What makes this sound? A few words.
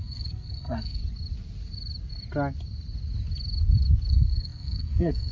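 cricket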